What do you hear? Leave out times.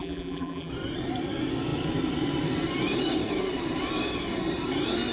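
Traxxas X-Maxx RC truck's brushless electric motor whining, its pitch rising and falling several times with the throttle, over the steady hiss of its tires spinning and sliding on dust and gravel during burnouts.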